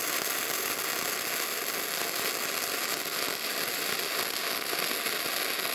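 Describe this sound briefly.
Gasless flux-core wire-feed welder's arc crackling and sputtering steadily as it runs a bead on thick steel plate at about two-thirds output.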